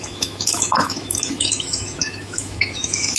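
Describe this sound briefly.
Thick creamy sauce simmering in a pan, with scattered small bubbling pops and ticks, and a few louder scrapes of a wooden spatula stirring through it.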